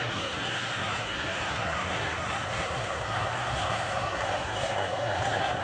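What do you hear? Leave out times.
Airbus A321 jet engines spooling up for takeoff.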